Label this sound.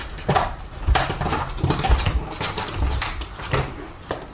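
pet door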